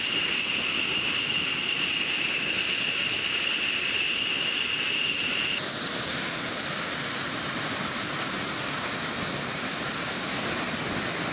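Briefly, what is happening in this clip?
Jet engines of a B-1B Lancer, its four General Electric F101 turbofans, running on the flight line as the bomber taxis: a steady high whine over a broad rushing noise.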